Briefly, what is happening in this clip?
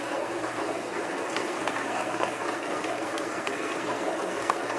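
Steady rush of running water in a fish tank, with a few brief splashes as a hand moves through the water.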